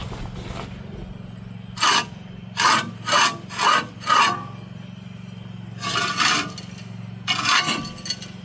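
Steel lug nuts clinking and scraping against the wheel studs and brake rotor of a Ford Transit's front hub as they are put on by hand. There is a quick run of five short metallic scrapes about one and a half seconds in and two more near the end, over a steady low hum.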